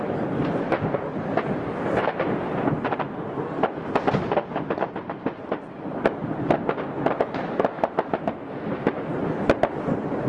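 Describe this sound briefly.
Fireworks going off all over a city at New Year: a continuous rumble of many distant bangs, with sharper, closer pops scattered all through.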